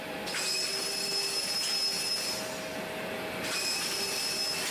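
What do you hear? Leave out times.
Steady machinery hum and whine inside a freighter aircraft's cargo hold, several high steady tones over a noisy drone.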